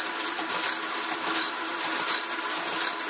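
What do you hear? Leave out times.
Steady mechanical running noise with fast metallic clinking throughout.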